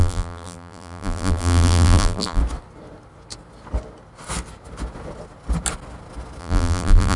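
A plastic adhesive-cutting wheel is pushed and rolled along the edge of an iMac's glass display panel, making a rough scraping rumble in spells, with scratchy clicks between them. The wheel is being forced against stiff, old adhesive that resists the cut.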